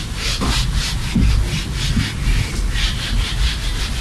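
A whiteboard duster rubbing across a whiteboard in quick back-and-forth strokes, erasing it, with a soft bump about one and a half seconds in.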